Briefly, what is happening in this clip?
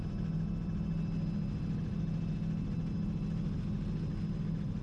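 A Robinson R66 helicopter's Rolls-Royce RR300 turboshaft and rotors are heard from inside the cabin during takeoff and climb-out. A steady, loud low rotor drone runs under steady high turbine whine tones.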